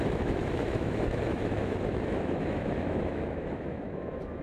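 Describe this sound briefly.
Steady, loud road and wind noise of a moving car, picked up by a dashcam inside the car.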